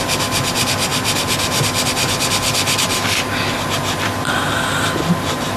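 Arteza Premium coloured pencil rubbing on paper in quick, evenly repeated back-and-forth shading strokes, building up a dark layer; the strokes ease off after about three and a half seconds.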